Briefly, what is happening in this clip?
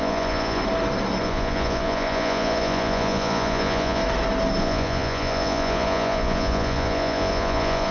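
Bagless upright vacuum cleaner running steadily as it is pushed back and forth over an area rug, its motor giving a constant whine over a steady rush of air.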